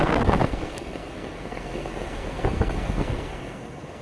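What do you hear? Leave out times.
Lennox heat pump outdoor unit's three-blade condenser fan running, its discharge air rushing loudly over the microphone held above the top grille.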